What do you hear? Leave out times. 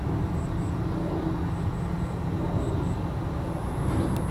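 Birds chirping in short quick notes over a steady hum of traffic and outdoor background noise.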